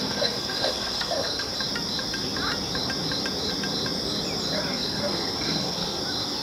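Chorus of summer insects: a steady high trill with a second, pulsing trill just below it at about three pulses a second, and a few faint short chirps.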